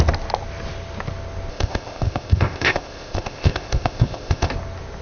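Computer keyboard being typed: a few keystrokes, then a quick run of about a dozen, and a last single key press near the end, over a faint steady hum.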